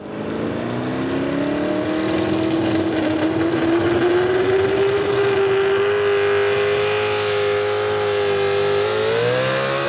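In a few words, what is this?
truck engine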